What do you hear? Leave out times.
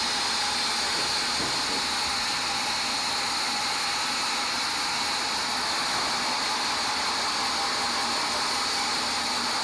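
Large sawmill band saw running steadily as small pieces of teak are fed through it, a loud, unbroken whine with hiss.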